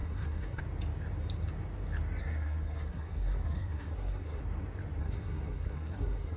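Eating sounds: chewing and lip-smacking, with scattered small wet clicks as fingers work rice on a plate, over a steady low rumble.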